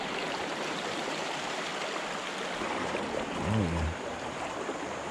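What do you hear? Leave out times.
Shallow river water rushing and rippling steadily over a rocky bed, heard up close.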